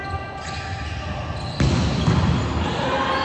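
Volleyball rally in an echoing sports hall: a sharp strike of the ball about one and a half seconds in, after which the play gets louder, with players' voices.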